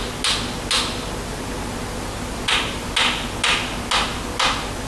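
Hammer tapping on a wooden block against a teak chair frame, driving the tenons home in their mortises to close the joint gaps. Two sharp taps, a pause of about a second and a half, then five more at about two a second.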